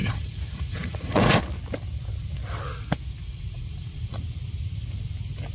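A single sharp knock about a second in, with a fainter click a couple of seconds later, over steady high-pitched insect chirring and a low rumble.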